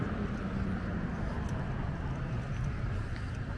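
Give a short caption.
Outdoor ambience while walking: a steady low rumble of wind on the camera microphone and distant traffic, with faint footsteps on asphalt.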